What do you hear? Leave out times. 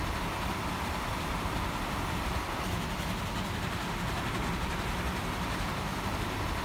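Steady rumbling noise of vehicles in motion, even throughout with no distinct beats.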